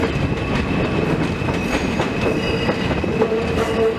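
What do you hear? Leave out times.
New York City subway train of R160 cars rolling along the platform: a steady rumble of wheels on rail with scattered clacks and a thin, high, steady squeal over it.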